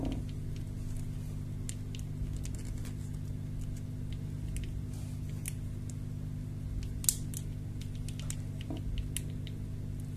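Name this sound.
heat gun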